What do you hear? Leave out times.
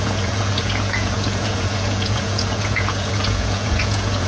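Saheena frying in hot sunflower oil: a steady sizzle with scattered sharp pops and crackles, over a steady low hum.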